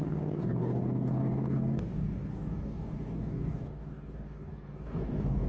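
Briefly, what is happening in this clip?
Ford Mustang Mach 1 V8 engines running and accelerating on a race track, in short clips that change abruptly in pitch and loudness from shot to shot.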